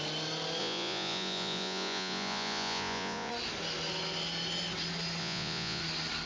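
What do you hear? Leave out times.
MGA's four-cylinder race engine pulling hard from inside the cockpit.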